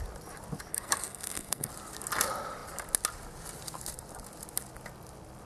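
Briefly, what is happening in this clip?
Dry twigs and leaf litter crackling and rustling as a person crawls through brush.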